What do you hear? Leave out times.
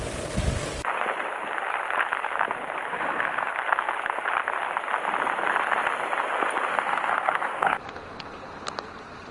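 Heavy rain with surf on a rocky sea shore in a storm.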